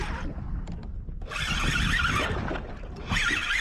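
Fishing reel running in two rasping bursts, about one and a half seconds in and again near the end, as line is worked with a fish taking the bait. Under it, a steady low rumble of wind and the boat at sea.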